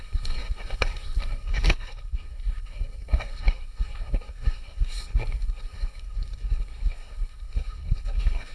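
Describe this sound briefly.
Mountain bike riding over a bumpy dirt singletrack: a steady low rumble of wind and ground shocks on the camera's microphone, with sharp clicks and rattles from the bike over bumps.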